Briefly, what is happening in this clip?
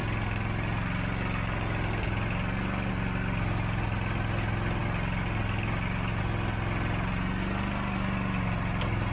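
An engine aboard a fishing boat running steadily at a constant speed, a deep even hum.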